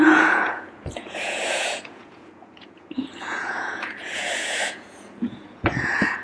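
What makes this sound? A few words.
breathing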